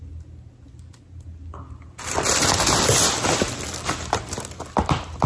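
Tissue paper rustling and crinkling as it is pulled away from a cardboard box, starting about one and a half seconds in and fading after a couple of seconds. Four sharp knocks follow near the end as the box is handled.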